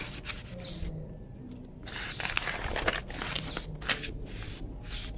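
Paper worksheet pages rustling as a page is lifted and turned over, in a few short spells of papery hiss through the middle.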